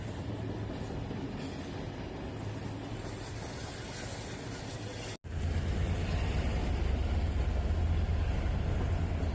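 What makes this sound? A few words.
train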